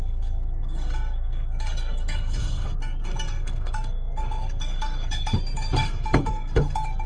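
Bells on grazing cattle clanking and ringing irregularly as the cows move, with a few louder clanks about five and a half to six and a half seconds in, over a steady low rumble.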